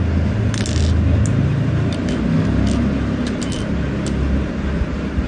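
Hard plastic clicks and taps of 4x4 Rubik's cube pieces being handled and fitted into place by hand, about eight sharp clicks spread unevenly, over a steady low hum.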